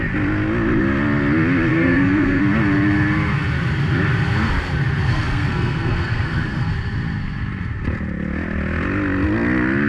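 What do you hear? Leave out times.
250 cc four-stroke motocross bike engine being raced hard, its revs repeatedly rising and falling as the rider works the throttle and gears over the track.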